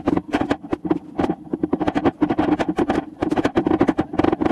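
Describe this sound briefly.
Riding noise from a bicycle, picked up by a camera mounted on the bike: dense, irregular rattling and knocking as it rolls over the street, over a steady rushing of tyre and wind noise.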